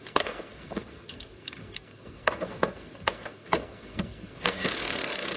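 A cordless impact driver hammers on a third-row seat mounting bolt for about a second near the end, loosening the tight bolt. Before it come scattered clicks and knocks of tools against the bolts.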